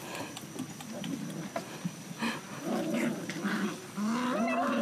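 Six-week-old red standard poodle puppies vocalizing in short whines and small growls, more and louder in the second half.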